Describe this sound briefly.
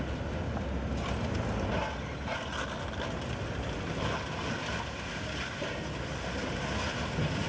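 Hitachi Zaxis demolition excavator at work: its diesel engine and hydraulics run with a steady low hum, under continuous clattering and grinding of broken concrete and rebar in its grab.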